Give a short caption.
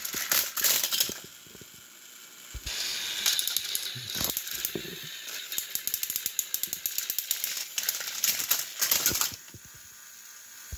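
Battery-powered toy train engines running on plastic track: a dense, high-pitched whirr of small motors and gears with rattling wheel clatter.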